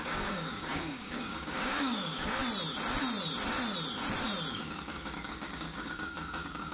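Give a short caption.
Scratch-built miniature inline-four turbocharged engine (32 mm bore, 30 mm stroke) running steadily on a test bench.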